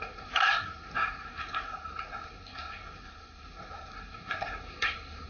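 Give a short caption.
Puppies.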